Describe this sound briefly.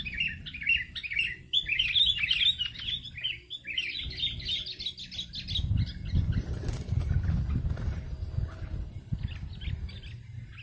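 Sooty-headed bulbuls (kutilang) chirping in quick bursts of bubbly notes.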